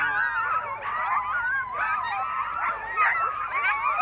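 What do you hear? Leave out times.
A chorus of many Greenland sled dogs howling and yelping together, with long rising and falling howls overlapping shorter yips.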